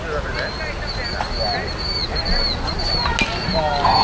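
Baseball game ambience of spectators' chatter with a steady string of high chirps, broken about three and a half seconds in by a single sharp crack of the pitched ball at home plate.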